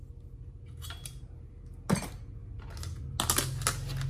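Plastic food tubs being handled: soft clicks about a second in, one sharp clack just after two seconds, and a cluster of rattling knocks near the end, over a low steady hum.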